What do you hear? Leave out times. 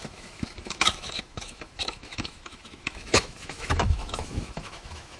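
Irregular clicks, knocks and rustling of hard plastic vacuum parts and packaging being handled and fitted together.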